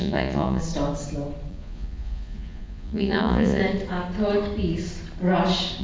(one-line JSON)
{"title": "ataka, ranga shankar theatre - bangalor, karnataka, ranga shankar theatre", "date": "2011-02-15 15:12:00", "description": "a third recording at the same location - here: an anouncement\ninternational city scapes - social ambiences, art spaces and topographic field recordings", "latitude": "12.91", "longitude": "77.59", "altitude": "920", "timezone": "Asia/Kolkata"}